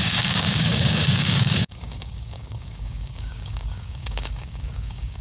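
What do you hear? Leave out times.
Food sizzling as it cooks over the fire, in several spliced takes: a steady sizzle with a low hum, a quieter stretch.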